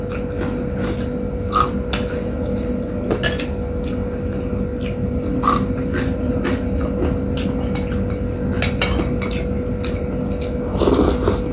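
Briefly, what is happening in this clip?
Eating with a metal spoon and fork from a white soup plate: scattered clinks and scrapes of the cutlery on the plate, mixed with chewing and mouth sounds, over a faint steady hum.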